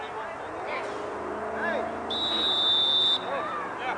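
A sports whistle, most likely the referee's, blown once for about a second as one steady shrill tone, over scattered shouting from players and people on the sideline.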